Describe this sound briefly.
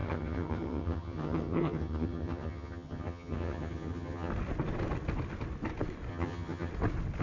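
Propain Ekano electric mountain bike riding along a dirt trail: tyres rolling and crunching over the ground, with a constant rattle and many small knocks from the bike over bumps.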